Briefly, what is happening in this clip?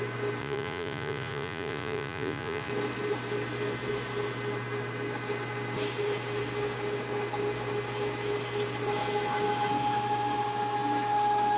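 Metal lathe running, its motor and gearing giving a steady hum with several whining tones.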